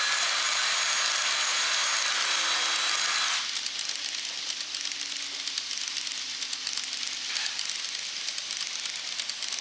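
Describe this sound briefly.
N scale model coal train of Kato Bethgon Coalporter hopper cars rolling along the track: a steady fine crackling rattle of many small wheels on rail, with a few short squeaks.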